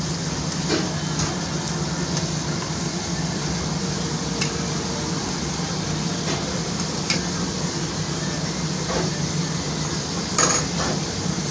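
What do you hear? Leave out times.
Scattered clinks of dishes and utensils over a steady low machine hum, with a few sharp knocks.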